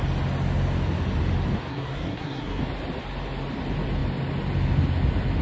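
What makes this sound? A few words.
truck engine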